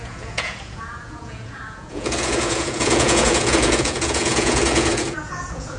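Small domestic electric sewing machine running in one loud burst of about three seconds, starting a little over two seconds in, with a fast, even needle rhythm as it stitches nylon webbing. A single click comes shortly before it.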